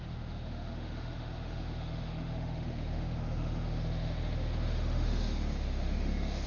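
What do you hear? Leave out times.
John Deere 5310 tractor's three-cylinder diesel engine running under load as its front loader digs, lifts and dumps sand.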